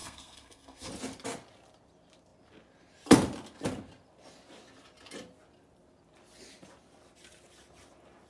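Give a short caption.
Parts of a Harbor Freight Haul-Master aluminum hitch cargo carrier being handled and set down: scattered light metal clanks and knocks.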